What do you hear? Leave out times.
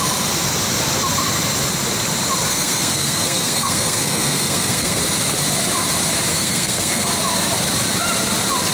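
Steady high hiss of forest insects.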